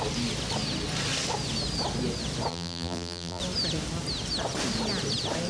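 Birds calling: a steady run of short, high, falling chirps, several a second, over lower clucking calls.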